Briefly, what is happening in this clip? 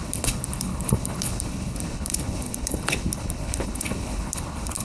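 Wood fire crackling faintly.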